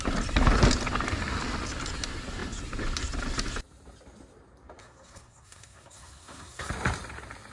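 Mountain bike riding down a steep rock roll, heard from the rider's GoPro: wind rush on the microphone with tyres on rock and the bike's rattles and clatter, cutting off suddenly about halfway. After that it is much quieter, with one brief louder swell of noise near the end.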